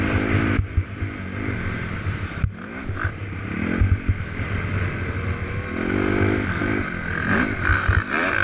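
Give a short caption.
Honda CRF250R's single-cylinder four-stroke engine revving up and down as it is ridden.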